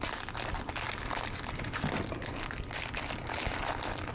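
Wrapper of a packet of shortbread cookies crinkling in irregular crackles as it is handled and the cookies are squeezed and pulled out.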